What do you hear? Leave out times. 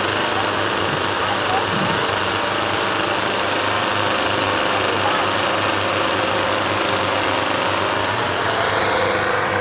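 Petrol chainsaws running at idle while being juggled: a loud, steady engine buzz.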